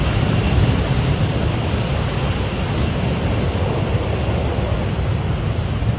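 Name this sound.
jet airliner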